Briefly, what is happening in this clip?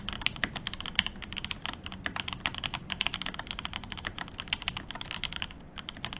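Continuous typing on a Time RE mechanical keyboard: lubed OP Black switches in an aluminium plate, GMK doubleshot ABS keycaps and lubed stabilizers. A steady stream of keystrokes with a couple of short pauses.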